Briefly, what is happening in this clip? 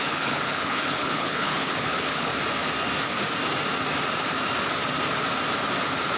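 Banana washing machine running: a steady mix of churning, foaming water and motor hum, with a constant whine over it.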